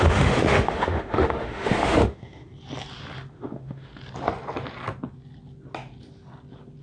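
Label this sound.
paper bag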